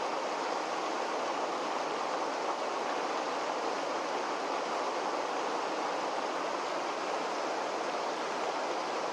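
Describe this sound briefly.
River water spilling over a weir: a steady, even rushing.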